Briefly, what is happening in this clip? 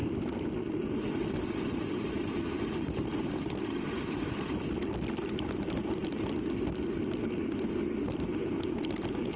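A mountain bike rolling over a dry dirt track: a steady rushing of wind on the camera's microphone and tyre noise, with scattered clicks and rattles from the bike.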